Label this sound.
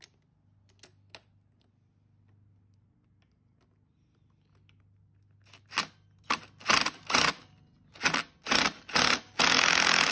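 impact driver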